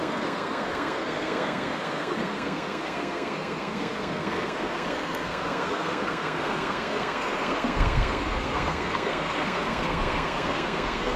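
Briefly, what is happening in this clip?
Shallow stream water running and rippling steadily, with a few short sharp knocks.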